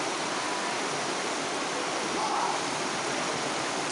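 Fast-flowing river water rushing steadily, with a short, faint sound a little past halfway through.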